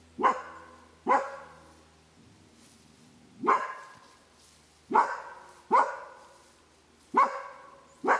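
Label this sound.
dog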